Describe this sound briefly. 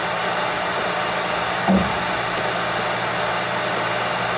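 Seagate Barracuda 7200.12 1TB hard disk drive spinning at 7200 rpm and reading: a steady whir with a low hum and faint, scattered ticks of head seeks.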